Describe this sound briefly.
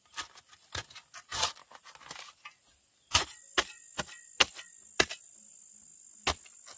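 Metal shovel blade striking and scraping into rocky, stony soil in irregular sharp strokes, with loose dirt and stones falling. A steady high insect buzz, like a cicada or cricket, runs behind for stretches.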